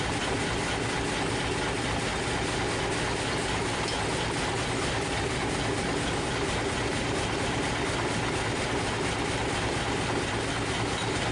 Illingmühle, Hartmannsdorf-Reichenau, Deutschland - Watersawmill Illingmühle, Erzgebirge
I used a Zoom-HC2-recorder.
20 May, 11:00